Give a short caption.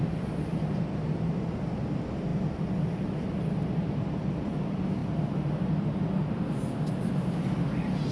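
Car ferry's engines running with a steady low drone while the ship is underway, with an even rushing noise over it.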